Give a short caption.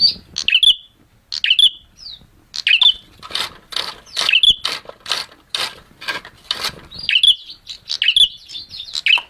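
Caged prenjak merah (ashy tailorbird) calling: bursts of short, sharp, high chirps repeated in quick runs with brief pauses, the agitated fighting calls used to lure other birds.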